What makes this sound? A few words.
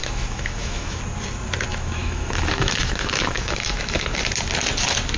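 plastic bag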